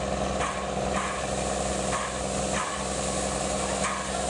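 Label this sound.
steam locomotive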